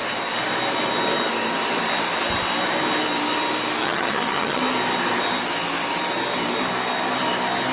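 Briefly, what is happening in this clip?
Dyson V8 cordless stick vacuum running on standard suction while vacuuming carpet: a steady high whine, with a few sharp knocks in the later part.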